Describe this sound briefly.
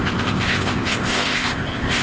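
Fire engine pumping at a working fire, its engine giving a steady low hum under a continuous rushing hiss with irregular crackles from hose streams and the burning house.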